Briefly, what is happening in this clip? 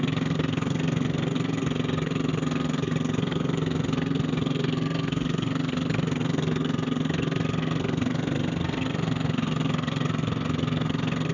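Small motorboat's engine running steadily under way, with water rushing and splashing along the hull.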